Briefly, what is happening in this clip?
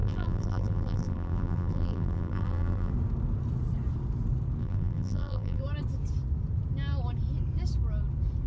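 Steady low rumble of a car's engine and tyres heard from inside the cabin while driving, with talking over it.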